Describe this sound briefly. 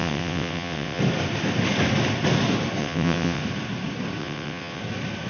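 ED4M electric train running between stations, heard on board: a steady rumble of wheels on the track, with scattered knocks and clatter and a faint hum that shifts slowly in pitch.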